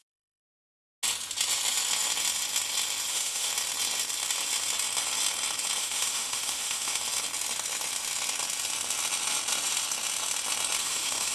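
Stick (SMAW) welding arc from a Canaweld MIG/MMA 201 sizzling and crackling steadily as an electrode burns along steel plate. It follows a brief MIG welding arc that cuts off at the very start, with about a second of dead silence between them.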